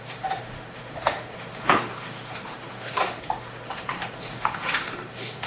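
Scattered, irregular clicks and taps of computer keyboard typing and handling, over a steady low hum.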